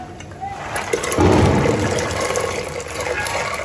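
Soaked kidney beans tipped from a steel bowl into water in an aluminium pressure cooker: a rush of splashing starting about a second in, loudest at first and then tapering off.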